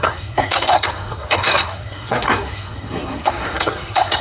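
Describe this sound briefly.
Metal ladle and utensils clinking against a stainless steel stockpot and bowls as noodle broth is ladled out: a quick irregular series of sharp clinks.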